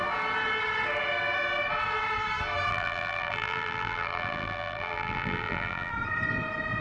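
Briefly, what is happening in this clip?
German two-tone emergency sirens on a fire engine and ambulances, several at once, alternating between a high and a low note.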